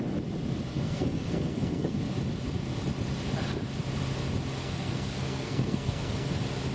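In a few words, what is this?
wind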